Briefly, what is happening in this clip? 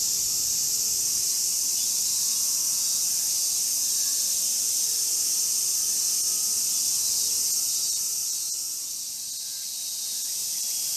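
Loud, steady high-pitched buzzing chorus of cicadas.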